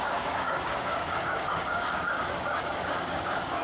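Tinplate model freight train rolling past, a steady rolling rattle of its metal cars and wheels on the track.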